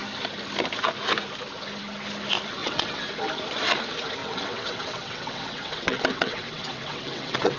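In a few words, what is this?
water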